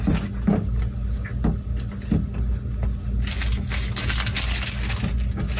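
Paper and sticker sheets being handled: light taps and handling clicks, then a spell of rustling from about three seconds in, as stickers are searched for. A low steady hum runs underneath.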